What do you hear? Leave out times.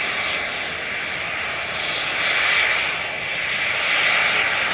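Cessna 525 CitationJet's twin Williams FJ44 turbofans running at taxi power as the jet rolls along the runway.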